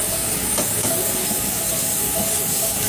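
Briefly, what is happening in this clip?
Gulgule (flour fritters) deep-frying in a pan of hot oil: a steady sizzle.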